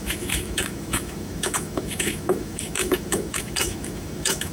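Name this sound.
clicks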